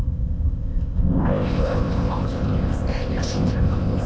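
City bus running with a steady low engine rumble inside the cabin; about a second in, a loud, steady rushing noise sets in, typical of the bus driving through floodwater that is getting inside. Passengers talk over it.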